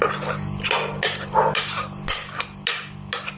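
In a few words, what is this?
mixing bowl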